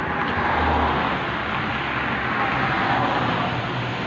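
Handheld power grinder running against the edge of a granite countertop slab: a loud, continuous grinding noise that swells and eases as the tool moves, with the motor's hum growing stronger near the end.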